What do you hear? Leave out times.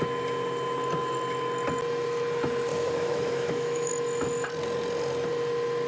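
Mortising machine running with a steady motor hum while its bit chops a mortise into a hardwood board, with frequent irregular knocks as it bites into the wood.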